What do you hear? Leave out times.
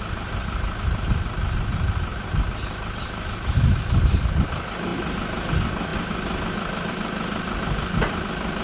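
A motor vehicle engine idling with a steady hum.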